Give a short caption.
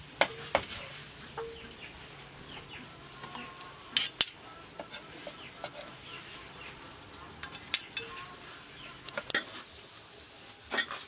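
Cleaver mincing a meat mixture on a thick wooden chopping block.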